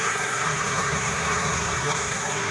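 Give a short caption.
Small tractor's engine and loader hydraulics working under load as the Stump Buster digs in and pries a stump out.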